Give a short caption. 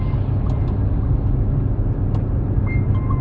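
Steady road and engine noise of a car at motorway speed, heard from inside the cabin, a dense low rumble.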